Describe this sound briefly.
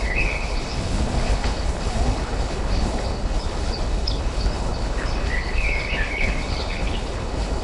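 Forest birdsong.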